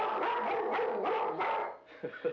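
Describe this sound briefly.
German Shepherd barking rapidly and without a break at the doorbell, the habitual guard-barking at the door being addressed here.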